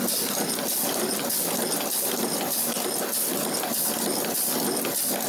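40-ton stamping press running a progressive die, stamping brass strip into wire terminals with a regular stroke of about two to three a second over steady machine noise.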